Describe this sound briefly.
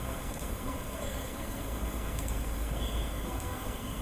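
A few light clicks of a computer mouse and keyboard while text is selected and copied.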